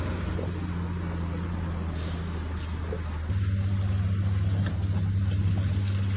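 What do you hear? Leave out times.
Heavy diesel engine of earthmoving machinery running steadily under load.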